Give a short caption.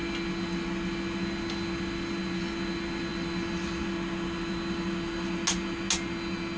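Steady hum of a forge's air blower.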